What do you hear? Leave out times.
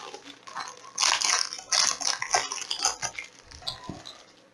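Blu-ray case and its cardboard slipcover being handled.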